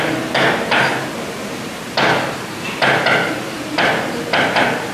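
Marker pen tapping and stroking on a whiteboard while writing: about nine sharp, irregularly spaced taps, each with a short echo.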